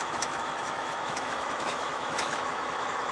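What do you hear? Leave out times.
Volvo 880 semi-truck's diesel engine idling steadily, heard from inside the cab, with a few light clicks.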